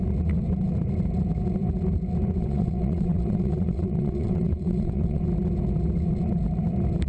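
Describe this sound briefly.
Steady roar of wind and a mountain bike's tyres rolling on asphalt, picked up by a camera mounted on the bike's fork, with a hum that slowly shifts in pitch and a few light clicks and rattles.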